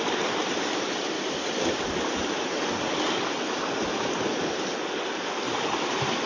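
Steady wash of sea surf, with low gusts of wind buffeting the microphone now and then.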